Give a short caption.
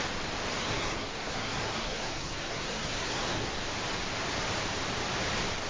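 Loud, steady rush of falling water.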